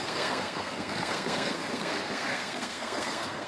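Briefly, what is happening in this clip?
Wind rushing through a snowy pine forest in gusts.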